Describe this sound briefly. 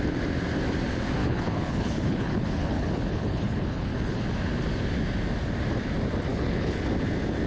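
Car engine running under a steady rumble of road and tyre noise.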